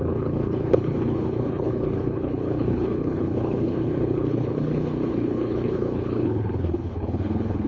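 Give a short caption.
An engine running steadily and loud.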